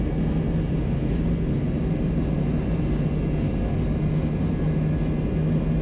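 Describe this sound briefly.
Airbus A320 jet engines running steadily at low thrust as the airliner taxis, heard inside the cabin over the wing: an even rumble with a steady hum and whine.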